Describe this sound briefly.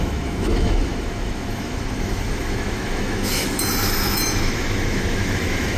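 Kintetsu 1026-series electric train standing at a station platform, humming steadily, with a few short hissing and clicking sounds during the stop.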